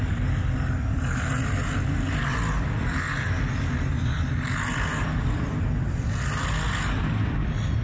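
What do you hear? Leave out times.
Quad bike (ATV) engines running and revving as the quads circle on sand inside a concrete cooling tower. A steady low engine rumble runs underneath, with repeated swells of louder, rougher engine noise as the throttle is opened.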